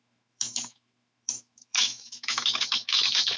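Typing on a computer keyboard: a few single clicks, then a quick run of key clicks starting about halfway through.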